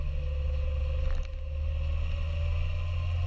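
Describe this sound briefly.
Motorcycle engine running under way.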